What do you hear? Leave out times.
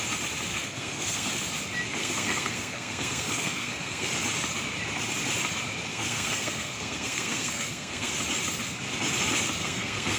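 Babaranjang coal train's hopper wagons rolling steadily across a concrete railway bridge.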